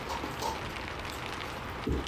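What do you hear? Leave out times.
Steady hiss of heavy rain.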